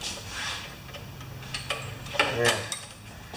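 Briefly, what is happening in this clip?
Light metallic clicks, taps and clinks as a lawn mower's throttle cable is worked loose by hand, its stubborn Z-bend end being freed from the engine's linkage.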